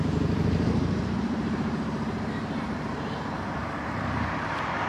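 A motor vehicle's engine running steadily, with road noise swelling near the end as traffic passes.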